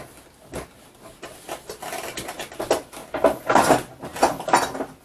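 A run of short wooden knocks and rattles as the wooden board is handled and released from the bench vise, sparse at first and louder and closer together in the second half.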